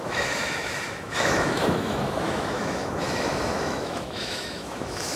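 Sea waves surging and breaking on the rock sea defence, a steady wash of surf that swells up about one and a half seconds in, with wind noise on the microphone.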